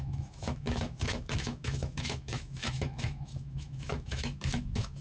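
A deck of oracle cards being shuffled by hand: quick, irregular papery snaps and slides of cards, several a second.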